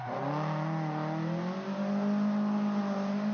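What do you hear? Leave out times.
Volvo rally car's 16-valve DOHC engine revving hard at full throttle, its pitch climbing and dropping with each gear change.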